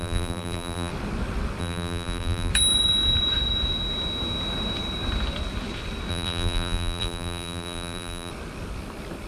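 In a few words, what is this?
bicycle bell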